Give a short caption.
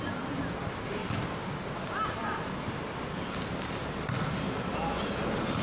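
A volleyball being struck during play.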